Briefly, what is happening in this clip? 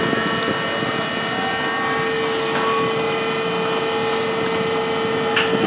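Container crane's drive machinery running.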